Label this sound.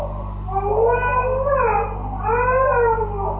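voice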